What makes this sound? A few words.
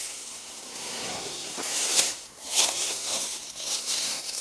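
plastic bag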